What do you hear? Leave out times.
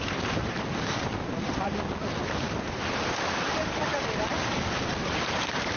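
River current running over a shallow stony riffle, a steady rush of water, with wind buffeting the microphone.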